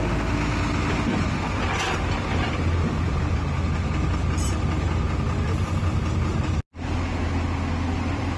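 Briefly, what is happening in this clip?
Heavy diesel engines of earthmoving machines and trucks running steadily.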